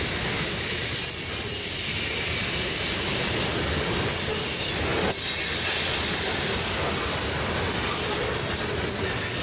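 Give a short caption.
A train of BNSF covered hopper cars rolling past on curved track: a steady rumble and clatter of steel wheels on rail.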